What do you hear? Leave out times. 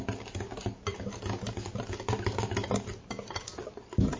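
Wire whisk beating a thick cake batter by hand in a glass bowl: a quick, steady run of small clicks and taps from the wires against the bowl.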